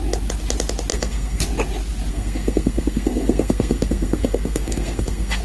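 Soft light clicks of fingers tapping a tiny glass vial to shake flour into a small brass bowl: a few scattered taps, then a quick run of about ten taps a second about two seconds in, over a faint steady hum.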